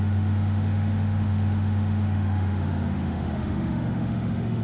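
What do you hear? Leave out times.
1979 Ford 800 grain truck's eight-cylinder gas engine idling steadily.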